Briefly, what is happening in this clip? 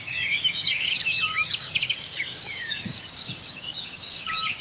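A dense chorus of several songbirds chirping and trilling over a faint steady outdoor hiss, with no let-up.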